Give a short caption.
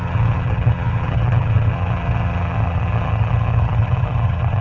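Yamaha 135LC underbone motorcycle's single-cylinder engine cruising at steady speed under loud wind rush.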